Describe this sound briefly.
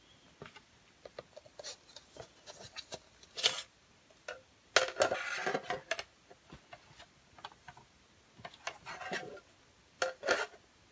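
A laptop stand and its cardboard box being handled: bursts of scraping and rubbing against the cardboard, with scattered clicks and knocks as the stand is lifted out and set up.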